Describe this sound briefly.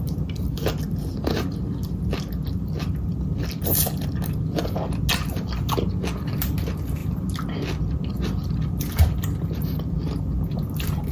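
Close-up chewing of raw salad: crisp crunches and wet mouth clicks as lettuce, cabbage and vegetables are bitten and chewed, with now and then the fork clinking against the glass bowl.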